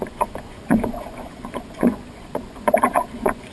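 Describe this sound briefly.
Small waves slapping and knocking against the hull of a plastic Hobie fishing kayak as it rocks in the chop, in irregular hollow knocks and splashes.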